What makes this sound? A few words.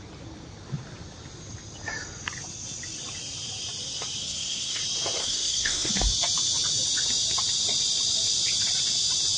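insects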